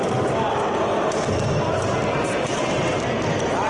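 Badminton rally: a few sharp racket hits on the shuttlecock and quick footwork on the court, over a steady din of voices in the sports hall.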